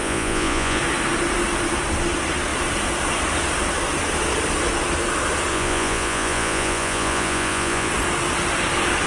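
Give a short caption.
Boeing 777-200ER's two Rolls-Royce Trent 892 turbofans running at idle thrust while the airliner taxis and turns to line up for takeoff: a steady jet whine and hiss with a constant low hum.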